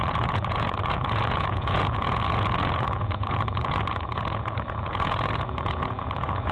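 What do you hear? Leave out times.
Dirt-track race car's engine running hard under load, heard from inside the car, its pitch rising and falling as the driver accelerates and lifts through the corners.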